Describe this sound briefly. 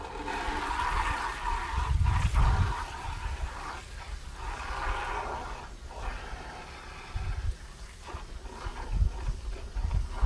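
Water spraying from a garden hose nozzle into a bucket of car wash soap, frothing it into suds.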